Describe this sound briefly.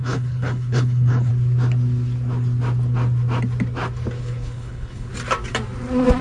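Honeybees buzzing around an open hive in a steady hum, with short clicks and knocks of frames and hive tool being handled.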